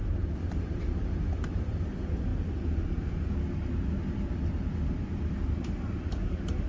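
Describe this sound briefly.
Steady low rumble of a Boeing 787-9 Dreamliner's passenger cabin.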